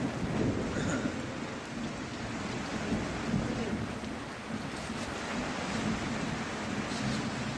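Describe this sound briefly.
Heavy rain falling steadily.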